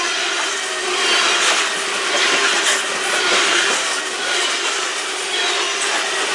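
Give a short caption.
Coal cars of a freight train rolling past close by: steady wheel-on-rail rumble under a constant held tone.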